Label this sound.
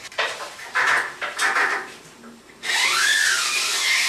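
rubbing on wall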